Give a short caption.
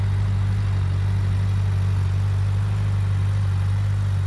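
2016 Suzuki GSX-R600's inline four-cylinder engine idling steadily.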